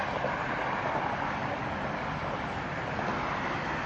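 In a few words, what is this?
traffic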